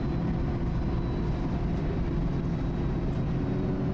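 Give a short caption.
MAN-chassis Wright Meridian bus heard from the rear of the saloon while under way: a steady engine drone with the high, vacuum-cleaner-like whine of its engine cooling fan ("hoovering") drifting up and down in pitch.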